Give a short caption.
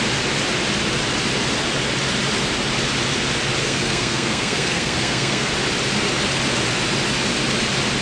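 Steady, even hiss of background noise with a faint low hum, unchanging throughout and with no distinct events.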